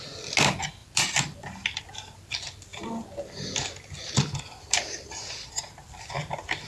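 Scattered small clicks and rustles of electrical wires being twisted together and fitted into a contactor's screw terminal by hand, with a couple of sharper clicks about half a second in and a small cluster near the end.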